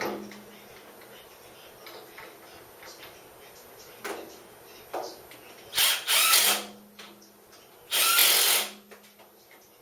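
Cordless drill-driver spinning in short bursts: a few brief whirs in the first half, then two louder runs of about a second each a little past the middle.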